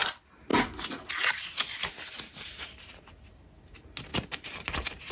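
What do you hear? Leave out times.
Cardboard packaging and a folded paper leaflet being handled: rustling, scraping and small taps as the box's inner tray is pulled apart and the leaflet unfolded, in several stretches with short breaks.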